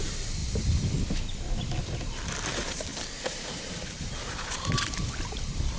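Handling noise on a kayak: rustling and knocks as a bass is held and a plastic brag mat is unrolled, over low wind rumble on the microphone. There is a sharper clatter about four and a half seconds in and a couple of short chirps near the end.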